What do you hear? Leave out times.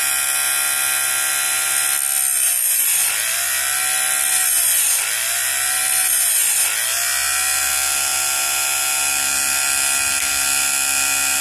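Electric chainsaw-chain grinder switched on, its motor running with a steady hum and whine.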